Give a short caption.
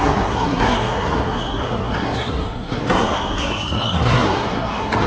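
Squash rally.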